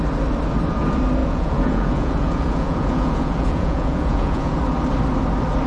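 DFW Skylink automated people-mover train heard from inside the car as it runs along its elevated guideway: a steady low rumble with faint whining tones above it.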